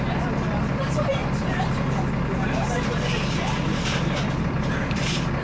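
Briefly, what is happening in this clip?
Volvo D7C six-cylinder diesel engine of a Volvo B7L single-deck bus, heard from inside the passenger saloon, idling steadily.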